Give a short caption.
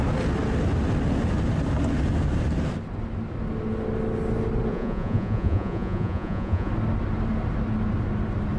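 Jaguar F-Type R's supercharged 5.0-litre V8 running under way, heard inside the cabin over road and wind noise, its note rising and falling with the throttle.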